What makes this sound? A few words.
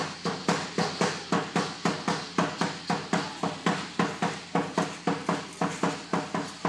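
drum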